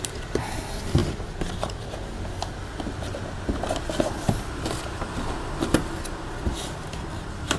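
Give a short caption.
Paper and cardboard knife boxes being handled in a cardboard shipping carton: light rustling with scattered taps and knocks.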